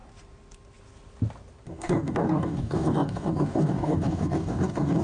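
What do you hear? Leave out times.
Hand screwdriver turning the cover-plate screws into a steel electrical box: the rasping, rubbing sound of screws driven home.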